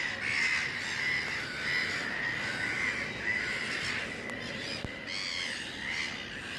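Black-billed gull colony calling: many short gull calls overlapping without a break. A single sharp click about five seconds in.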